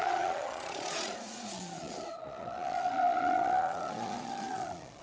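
Drift cars sliding through a corner: engines revving up and down on and off the throttle with tires squealing, fading away near the end.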